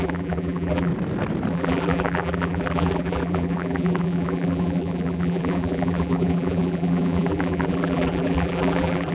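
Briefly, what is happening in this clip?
Wind rushing and buffeting over the microphone of a moving car, over the steady rumble of its engine and tyres on the road.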